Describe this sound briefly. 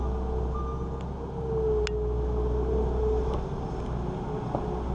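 New Holland L230 skid steer's diesel engine running steadily under work.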